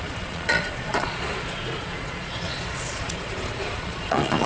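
Low steady hum with a couple of faint clicks about a second in and a short scraping rustle near the end.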